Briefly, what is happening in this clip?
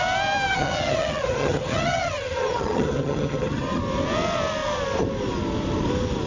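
FPV quadcopter's motors and propellers whining, the pitch swinging up and down quickly with the throttle as it swoops and banks, with wind rushing over the onboard camera's microphone.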